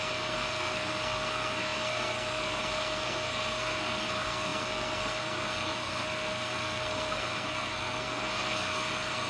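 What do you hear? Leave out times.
Gas torch flame hissing steadily into a clay melting dish as it melts karat gold scrap together with inquarting silver, with a steady tone running through the hiss.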